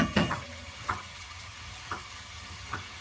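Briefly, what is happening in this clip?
Wooden spatula stirring and knocking in an enamel pot of minced meat frying in Griebenschmalz, over a steady faint sizzle.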